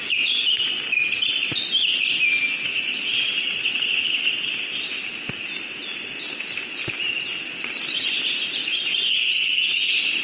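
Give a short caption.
Songbirds singing in the surrounding forest.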